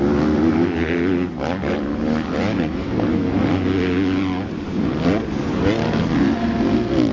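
Several motocross bikes revving and accelerating over a muddy track, their engine notes repeatedly rising and falling and overlapping as the riders work the throttle.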